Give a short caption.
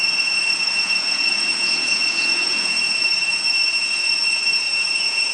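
Steady high-pitched insect drone: one unbroken whining tone with a fainter, higher overtone, over a soft hiss.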